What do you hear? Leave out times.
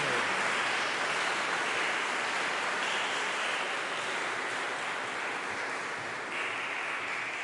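Audience applauding in a large, reverberant church.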